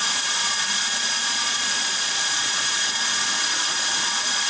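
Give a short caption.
Electric drill running steadily with a conventional Unika tile bit grinding into marble tile, a steady high whine as the bit cuts slowly into the hard stone.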